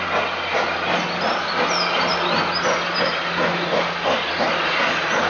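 Steam locomotive working a train, its exhaust beating in a steady chuff of about three beats a second, with the hiss of steam. A steady low hum runs underneath, and a few short bird chirps sound high above.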